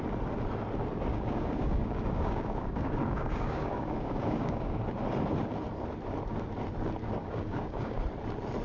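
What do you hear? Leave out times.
Fat bike riding along a trail: a steady rumble of the wide tyres rolling over the ground, with wind buffeting the microphone and scattered short knocks and rattles from the bike.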